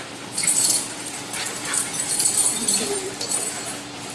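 Boxer and German Shepherd puppies play-fighting on a polished concrete floor: scuffling and clicking of paws and claws, with a brief dog vocalisation about three seconds in.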